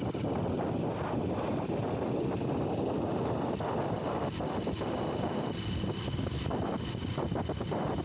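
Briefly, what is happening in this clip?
Hero Honda Passion Plus motorcycle's single-cylinder four-stroke engine running steadily while the bike is ridden at road speed, along with road and wind noise.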